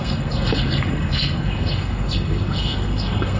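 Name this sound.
rooster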